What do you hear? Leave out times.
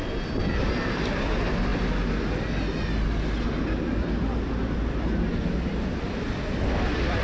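Busy beach ambience: a steady low rumble with faint, distant voices of beachgoers.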